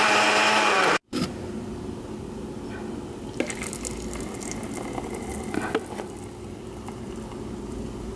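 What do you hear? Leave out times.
Countertop blender blending a frozen-fruit protein smoothie.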